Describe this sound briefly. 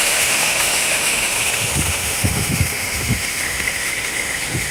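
Water from a pondless waterfall splashing and rushing over rocks, a steady rush that slowly grows fainter.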